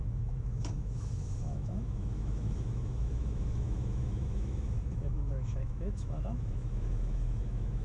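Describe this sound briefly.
Steady low engine and tyre rumble of a car being driven, heard from inside the cabin.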